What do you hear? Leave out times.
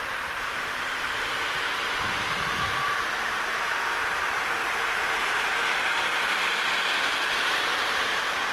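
Road traffic passing a crowd: car engines, voices and horn toots.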